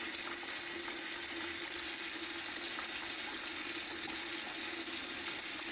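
Bathroom tap running steadily, a constant hiss of water with a faint low hum underneath.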